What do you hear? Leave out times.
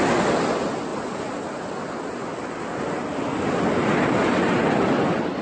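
Surf breaking and washing up on a sandy beach.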